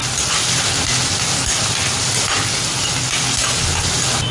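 Chopped onion and curry leaves sizzling in hot oil in a kadhai, with a steady hiss. The onion is being stirred, and sharp clicks of the spatula against the pan come about once a second.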